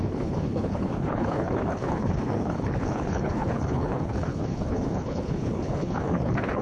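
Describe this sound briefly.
Car driving along a paved road: steady rush of wind across the microphone mixed with tyre and engine noise.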